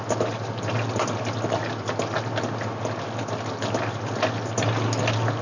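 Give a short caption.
Raw sliced beef being mixed and squeezed by hand in its marinade, working the seeped-out liquid back into the meat. Soft, irregular wet squelches and small slaps come over a low steady hum.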